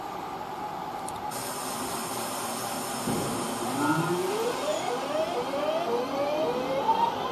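Electric train pulling away, its traction motors whining in a series of short rising tones that step higher and higher from about halfway through, over a steady hum and hiss.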